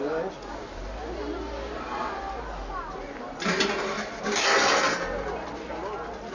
Gyumri, Arménie - Gyumri market
The daily Gyumri market, where you can find absolutely everything you want. A long walk between the between vendors' stalls.